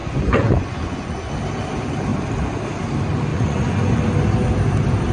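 A blue-and-white GVB tram moving along its tracks, a steady rumble of wheels on rail with a low motor hum, with a short louder clatter about half a second in.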